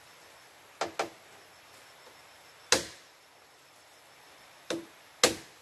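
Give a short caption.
Machete chopping at bamboo: about twenty sharp strokes at uneven intervals, some in quick pairs, several with a brief ring after the blow.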